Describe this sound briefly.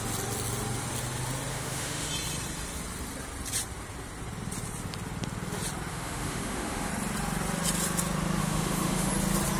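Steady road traffic.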